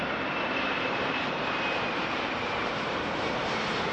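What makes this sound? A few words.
jet engine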